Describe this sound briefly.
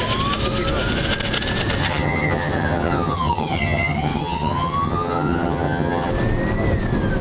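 Wail siren of a MAN CAS 24 fire tender, heard from inside the cab while it drives to a call.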